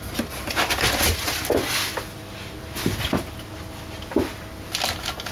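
A foam packing insert being lifted out of a cardboard box, with a series of short, irregular rustles, scrapes and squeaks of foam rubbing against cardboard.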